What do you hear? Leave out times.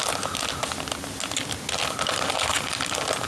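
Plastic 3x3 Rubik's cube being turned by hand. Its layers rotate and snap into place in a run of quick, irregular clicks and clacks.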